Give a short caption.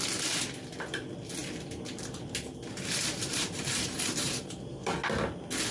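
Kitchen handling noises.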